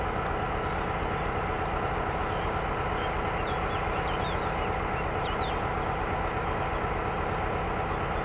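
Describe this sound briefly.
HŽ series 2062 diesel locomotive engine running steadily.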